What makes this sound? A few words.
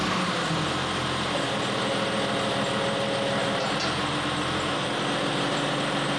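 tractor engine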